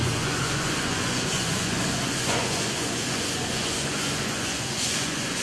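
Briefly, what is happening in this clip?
Chalkboard eraser wiping across a blackboard, a continuous scrubbing hiss, over a low steady room hum.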